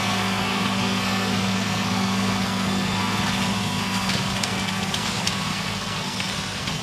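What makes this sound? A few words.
tractor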